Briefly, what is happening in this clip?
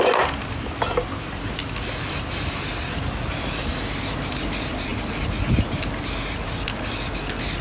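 Aerosol spray paint cans hissing in short bursts, with a few sharp metallic clinks of the cans.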